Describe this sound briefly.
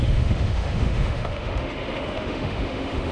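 Mountain bike on the move: wind buffeting the chest-mounted action camera's microphone over the rolling of the tyres on a rough trail.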